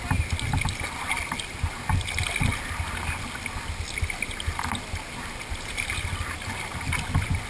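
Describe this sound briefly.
Water splashing and lapping along a kayak's hull as it is paddled, with uneven wind rumble on a microphone mounted on the bow deck.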